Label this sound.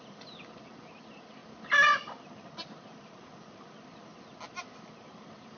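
animals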